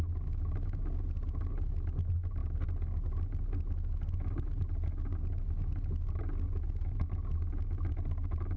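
Small motorboat running fast across choppy water: a loud, steady low rumble of engine, hull and water, with wind on the microphone.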